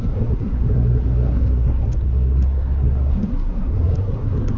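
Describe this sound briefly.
Ford Fiesta ST 180's turbocharged 1.6-litre four-cylinder engine, with a Milltek non-resonated exhaust, running under way with road noise, heard inside the cabin.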